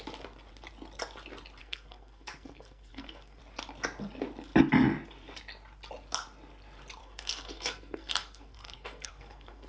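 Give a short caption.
Close-miked mouth sounds of people eating chicken feet with their fingers: wet sucking, lip-smacking and chewing, full of short clicks.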